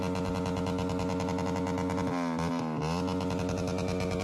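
Yamaha MT-15 V2's 155 cc single-cylinder engine revved through an aftermarket SC Project exhaust, held steady at high revs. Revs drop about halfway through, with a quick blip, then climb back and hold.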